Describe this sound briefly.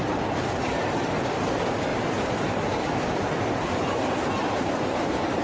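A steady rushing noise, even and unbroken, with no distinct events.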